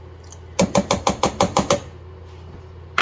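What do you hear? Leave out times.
Kitchen handling noises from a small glass bottle and a metal measuring spoon.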